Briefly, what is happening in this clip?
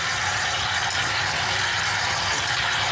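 Water tap running into a sink in spells.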